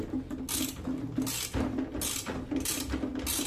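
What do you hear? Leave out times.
Hand ratchet wrench clicking as it winds back the threaded rods of a coil-spring compressor, releasing the spring onto a front suspension strut. After a few scattered clicks and knocks.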